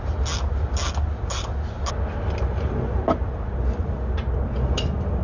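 Engine oil draining from the oil pan of a Ford F-150's 5.4-litre V8 into a plastic drain pan, with a splashing hiss that pulses about twice a second. A sharp click comes about two and a half seconds in.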